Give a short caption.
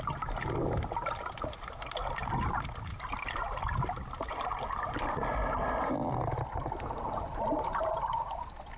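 Muffled underwater sound from a camera held below the surface while snorkeling: water gurgling and sloshing, with irregular low surges and small clicks.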